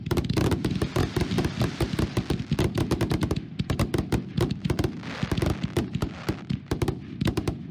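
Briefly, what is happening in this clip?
Pyro Demon aerial fireworks going off in a dense barrage: rapid overlapping shell bursts and reports with crackling stars.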